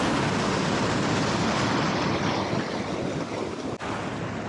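Ocean surf washing against a rock ledge: a steady rushing wash, a little louder in the first half and easing about halfway through.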